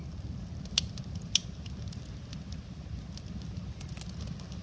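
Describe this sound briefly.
Campfire burning shoes on a shoe rack.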